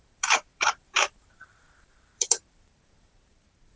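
Short sharp clicks at a computer: three single clicks about a third of a second apart, then a quick double click about a second later, with near silence between.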